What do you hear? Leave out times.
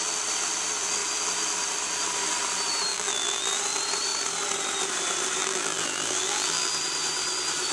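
Oregon PowerNow 40-volt battery chainsaw running and cutting through a small log, a steady electric whine that dips in pitch again and again as the chain bogs in the wood.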